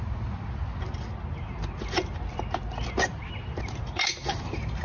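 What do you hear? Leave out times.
Scattered sharp metal clicks and clinks of a screwdriver working at the clutch fork parts inside a manual transmission's bell housing.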